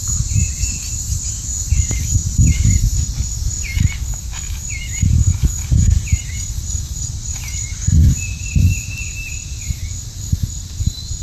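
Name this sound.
insects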